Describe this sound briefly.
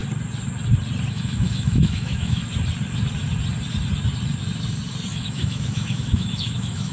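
Rural outdoor ambience.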